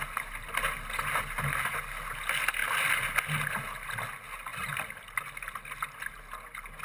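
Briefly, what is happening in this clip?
Water rushing and splashing along the hull of a Laser sailing dinghy driving through choppy water, a steady rush that surges and eases with the waves.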